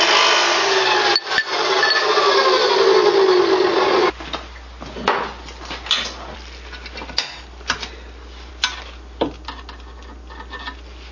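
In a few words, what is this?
chop saw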